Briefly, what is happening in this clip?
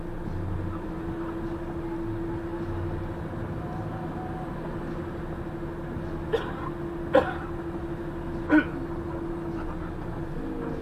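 Vehicle engine running steadily while creeping through slow traffic, heard from inside the cab.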